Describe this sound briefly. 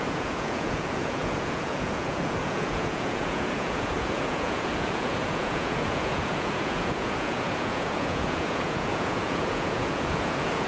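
Small ocean waves breaking and washing onto a beach: a steady surf hiss with only slight swells.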